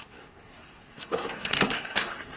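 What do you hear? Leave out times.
Scattered clicks, knocks and rustling of a person handling things at an office desk and moving about.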